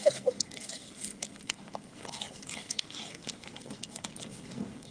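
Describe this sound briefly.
Dogs licking, biting and chewing a frozen watermelon popsicle.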